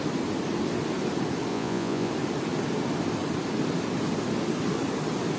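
Fast mountain river rushing over rocks in white-water rapids, a steady, even rush of water.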